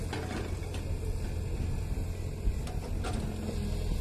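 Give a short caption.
Tata Hitachi mini excavator's diesel engine running steadily while its bucket breaks up a concrete roof slab and brick wall, with repeated sharp knocks and cracks of concrete scattered through.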